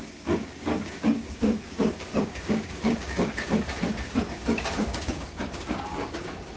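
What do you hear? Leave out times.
Narrow-gauge steam locomotive pulling away.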